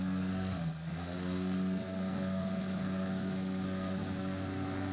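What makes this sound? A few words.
seeder vibrator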